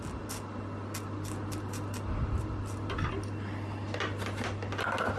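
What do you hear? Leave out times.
Scattered small metallic clicks and taps of steel tweezers and small SMD connector parts handled on a work mat and a 3D-printed soldering template, over a steady low hum.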